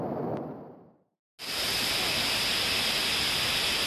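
A waterfall's steady hiss of falling water cuts in suddenly about one and a half seconds in and holds. Before that, a low rush fades out and there is a moment of silence.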